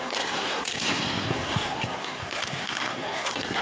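Ice hockey arena ambience: a steady crowd hum broken by sharp clacks of sticks and puck and the scrape of skates on the ice, the loudest clack a little under a second in.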